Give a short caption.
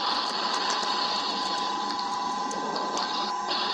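Steady hiss of rain on an outdoor nest camera's microphone during a thunderstorm, with a faint steady whine from the camera's audio and light ticking.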